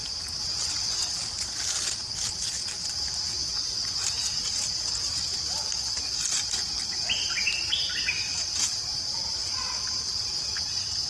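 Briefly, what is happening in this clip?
Steady high-pitched drone of insects in the surrounding trees.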